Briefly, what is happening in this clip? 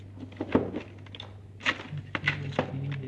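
Irregular knocks and clicks, a dozen or so scattered through.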